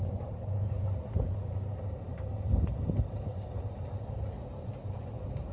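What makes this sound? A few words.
dog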